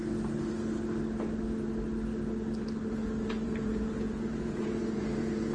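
Steady machine hum made of a few low held tones, with a couple of faint light clicks as a machined metal hub is handled on its fixture, the clearest about three and a half seconds in.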